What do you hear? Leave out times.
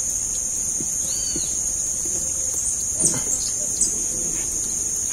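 Insects droning in a steady, high-pitched outdoor chorus, with a few faint scattered knocks.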